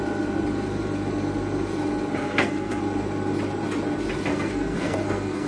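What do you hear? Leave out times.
Steady electric hum of a sewing machine's motor (the serger she is working on).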